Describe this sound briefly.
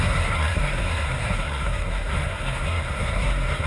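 BMW F650GS Dakar's single-cylinder engine running at road speed, mixed with steady wind rush on the helmet-mounted microphone.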